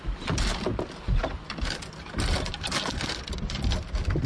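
A hooked largemouth bass splashing irregularly at the surface as it is fought toward the boat, with scattered thumps.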